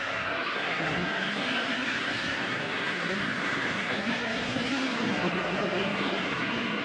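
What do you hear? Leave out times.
BMW 3 Series drift cars (E36 and E30) sliding through tight corners: engines revving up and down under throttle and tyres squealing.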